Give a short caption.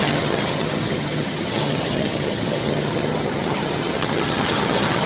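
Rough sea surf and muddy floodwater washing steadily over the shallows in a storm, with wind.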